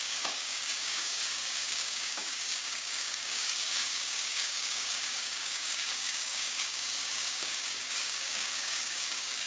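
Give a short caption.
Chicken, onion and corn with ketchup sizzling steadily in a nonstick frying pan while being stir-fried with a spatula, with occasional short scrapes and taps of the spatula against the pan.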